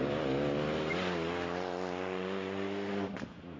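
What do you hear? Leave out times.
Renault Mégane RS250 rally car's turbocharged 2.0-litre four-cylinder engine accelerating hard through the gears and passing by several times. Its note climbs with each gear and drops away as it goes past.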